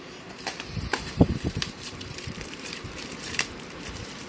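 Clear plastic wrap crinkling as a bundle of small bottles of fogging liquid is picked up and handled, with irregular crackles, a few light knocks about one to two seconds in and a sharp click later.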